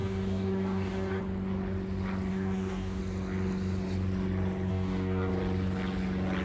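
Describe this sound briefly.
A steady engine drone holding one even pitch throughout, with no rise or fall.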